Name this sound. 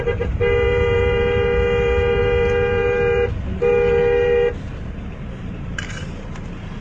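car horn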